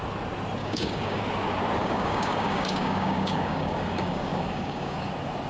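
Steady vehicle engine and traffic noise, with one sharp clack about a second in and a few lighter clicks after.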